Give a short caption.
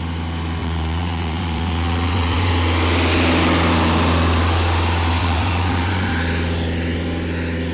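Truck-mounted forklift's engine running as it drives closer.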